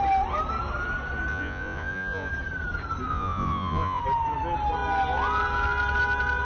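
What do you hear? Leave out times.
Emergency vehicle siren wailing, its pitch sliding slowly down and back up, over a steady low street rumble.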